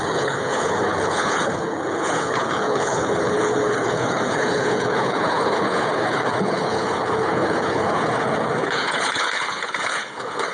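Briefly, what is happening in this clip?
Caterpillar excavator's diesel engine running steadily as its bucket tears into a wooden house, with repeated cracking, crunching and splintering of timber and siding.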